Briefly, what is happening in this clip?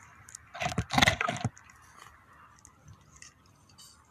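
Close handling noise of the angler's gear.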